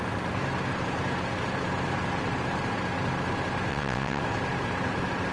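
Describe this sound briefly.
Steady idling of a vehicle engine, a constant hum over an even rush of noise.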